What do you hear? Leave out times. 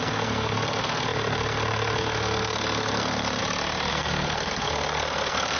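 Cordless reciprocating saw running steadily as its blade cuts along the edge of a window frame to free the old window.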